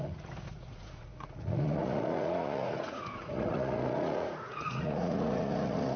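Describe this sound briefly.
Mercedes-Benz C-Class engine revving hard, its pitch climbing and dropping again and again, while the rear tyres spin and squeal through a smoky burnout drift.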